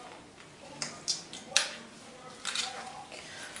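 Metal buckles of a belt clicking and clinking as it is fastened at the waist, with faint handling rustle. A few sharp clicks, the loudest about a second in and just before the two-second mark.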